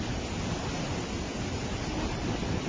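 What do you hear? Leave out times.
Floodwater rushing through the Roseires Dam's six open spillway gates: a steady, loud rush of churning water.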